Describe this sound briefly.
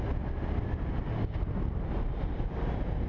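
Cruiser motorcycle's engine running at road speed, heard from a camera mounted on the bike, under steady wind noise on the microphone.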